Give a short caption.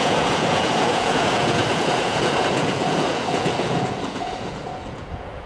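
A train on the Hokuriku Main Line passing over a level crossing, its wheels clicking over the rail joints.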